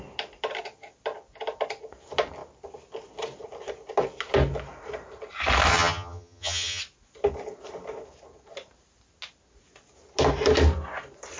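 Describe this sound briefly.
Hand screwdriver turning out small screws on a power supply's casing and cover, with the parts handled on a bench: scattered clicks, taps and scraping, and a few louder knocks.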